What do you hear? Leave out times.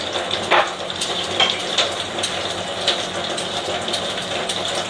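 Oil sizzling in a large metal pot on the stove, as a steady hiss, with frequent clinks of metal utensils and lids.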